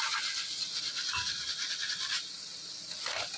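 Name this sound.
frying oil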